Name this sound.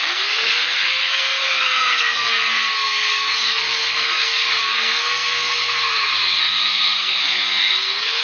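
angle grinder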